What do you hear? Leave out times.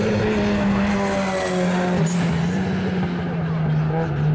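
Hill-climb race car's engine running at high revs under full throttle as the car drives through a bend.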